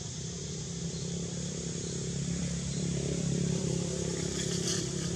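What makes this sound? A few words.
vehicle engine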